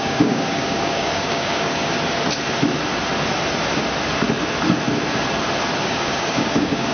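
Apple washing machine running: a steady wash of water spray and turning spiral rollers with a faint motor hum, broken about four times by dull knocks of apples tumbling against the rollers and steel frame.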